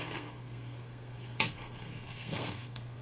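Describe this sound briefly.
Plastic Go stones clicking down one by one on a wooden Go board: several separate sharp clicks spread out, with short rattles as stones are picked from the bowls.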